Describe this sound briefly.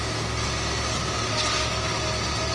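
Steady idling engine drone with a strong low hum, like a heavy truck's engine, for the toy concrete pump truck.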